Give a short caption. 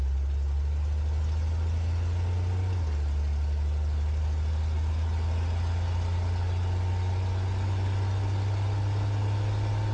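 1941 Chevrolet truck's engine running as the truck pulls out and drives off.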